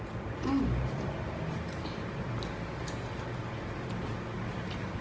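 A sharp bite into a raw green eggplant, then chewing with scattered small wet clicks and smacks.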